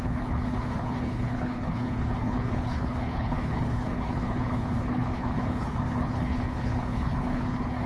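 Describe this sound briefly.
Cabin noise of a Class 153 diesel railcar running at speed: a steady drone with a constant low hum.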